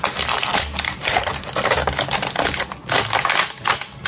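Thin clear plastic packaging crinkling and crackling as it is handled, a fast, uneven run of sharp crackles. The loudest crackles come at about three and four seconds in.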